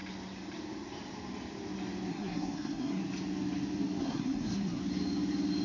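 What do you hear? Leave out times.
Old Indian Railways electric multiple unit (EMU) local train running in along the platform: a steady low electric hum with wheel rumble that grows louder as it draws close.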